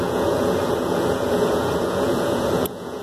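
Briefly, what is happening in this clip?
Steady mechanical hum and whir of running aquarium equipment.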